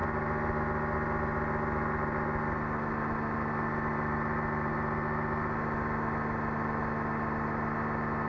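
Rotax 503 two-stroke twin engine and propeller of a Quad City Challenger II ultralight running steadily at cruise power, heard from the cockpit in level flight.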